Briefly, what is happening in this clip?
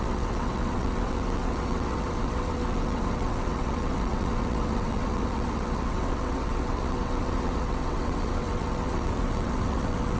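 Chiltern Railways diesel multiple unit idling at a station stop, its engines running as a steady drone.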